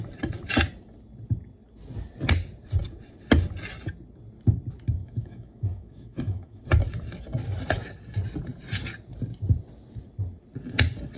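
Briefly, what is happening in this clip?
Knife slicing Chinese sausage on a plate: slow, irregular clicks as the blade meets the plate, with light scraping between cuts.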